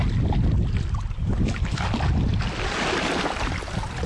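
Wind buffeting the microphone, with a hooked brown trout splashing at the lake surface as it is played in toward the net.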